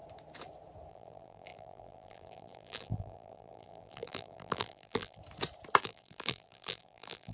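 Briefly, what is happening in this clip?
Glossy slime being pulled from a silicone mold and squeezed and stretched by hand.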